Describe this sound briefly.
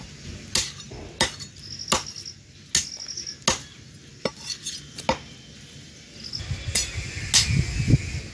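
Cleaver chopping goat meat and bone on a wooden log chopping block.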